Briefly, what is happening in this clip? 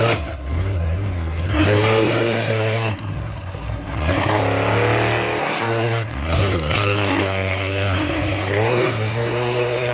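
Monster truck engine revving hard in several long surges, its pitch climbing and falling as the truck jumps and drives across the dirt arena.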